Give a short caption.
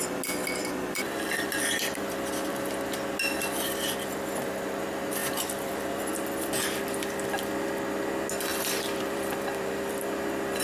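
Utensils clinking and scraping against a ceramic bowl as a green bean salad is tossed in its dressing.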